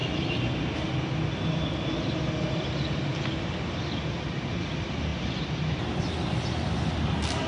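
Steady outdoor background rumble, with a few faint high chirps near the end.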